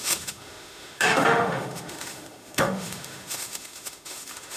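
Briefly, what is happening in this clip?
Plastic wrapping on a pack of fire lighters crinkling and tearing as it is worked open by hand.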